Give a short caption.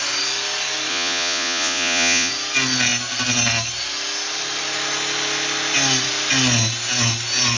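Cordless angle grinder fitted with an Arbortech TurboPlane carving disc, shaving the edge of a fairly hard log into a chamfer.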